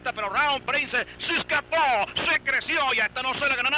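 Speech only: a race caller talking rapidly in Spanish, calling the finish of a horse race.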